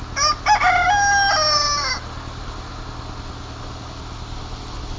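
A rooster crowing once, a call of about two seconds that rises and then steps down in pitch at its end.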